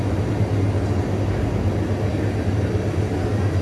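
Steady low droning hum of a supermarket's indoor machinery, such as its air handling and fruit chillers, with no breaks or changes.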